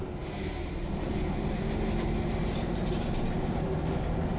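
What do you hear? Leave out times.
Jelcz 120M city bus's WSK Mielec SWT 11/300/1 diesel engine, heard inside the passenger cabin.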